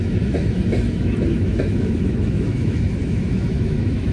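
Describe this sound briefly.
Freight train of covered hopper cars rolling past: a steady rumble of steel wheels on rail, with scattered clicks.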